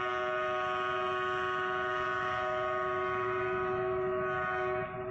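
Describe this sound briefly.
Locomotive horn held in one long blast of several tones sounding together, over the running rumble of the passenger train.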